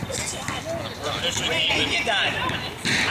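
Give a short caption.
People talking and calling out, with a few sharp knocks scattered through it.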